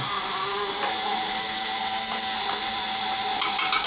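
Small DC motor spinning a fan blade, a steady whine. A few sharp clicks near the end.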